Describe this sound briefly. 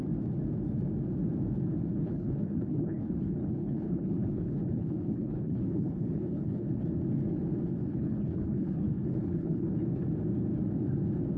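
Steady, deep rush of cabin noise inside a Boeing 737 on descent: jet engine and airflow noise heard from a window seat over the wing.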